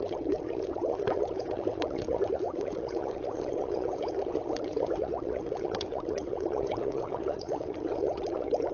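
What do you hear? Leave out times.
Steady, muffled bubbling, watery background noise, made of many fine crackles, unchanging throughout.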